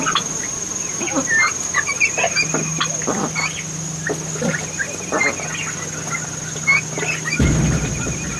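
Young chickens peeping and clucking in many short, scattered chirps.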